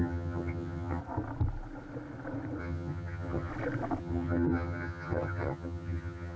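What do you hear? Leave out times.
Kayak being paddled: paddle blades dipping and splashing in the water, with a few sharp knocks.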